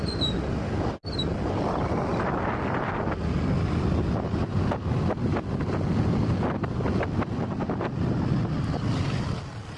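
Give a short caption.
Wind buffeting the microphone on a moving two-wheeler, over the engine and road noise.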